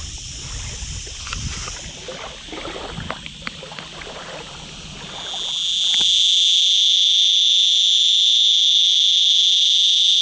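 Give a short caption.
Wind rumbling on the microphone while a fishing rod and reel are handled, with knocks and a few groups of short high pips.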